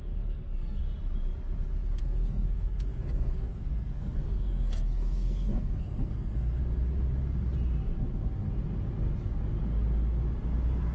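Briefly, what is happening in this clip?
A car driving along a city road: steady low rumble of road and engine noise.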